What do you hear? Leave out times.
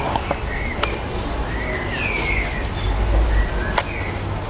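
Small birds chirping and twittering in short, varied calls throughout, over a low outdoor rumble.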